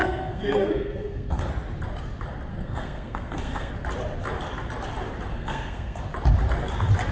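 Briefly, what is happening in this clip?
Table tennis balls clicking sharply off bats and tables in quick rallies, with several tables in play at once.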